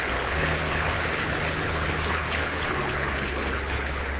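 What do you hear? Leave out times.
Crowd applause, thinning gradually.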